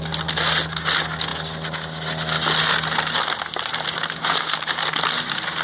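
A sheet of brown paper crinkling and rustling as it is handled, folded and wrapped around a post, with many small crackles.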